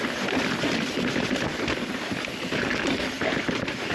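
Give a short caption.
Mountain bike, a 2021 Rocky Mountain Altitude, descending a rough downhill trail. Its tyres roll over dirt and rocks, and a dense, irregular crackle of small knocks and rattles comes from the bike.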